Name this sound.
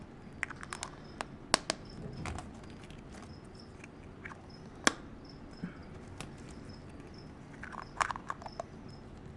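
plastic egg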